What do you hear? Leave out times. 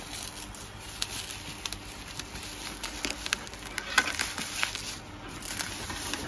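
Bubble wrap and plastic packing being handled and pulled off a package, with irregular crinkling and crackling and a few louder knocks and bumps.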